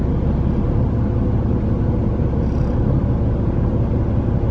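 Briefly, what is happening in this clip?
Steady low outdoor rumble.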